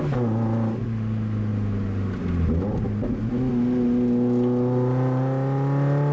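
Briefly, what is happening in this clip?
Car engine heard from inside the cabin, pulling through the gears under acceleration.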